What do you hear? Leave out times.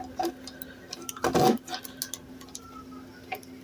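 Small hard-plastic toys being handled on a wooden table.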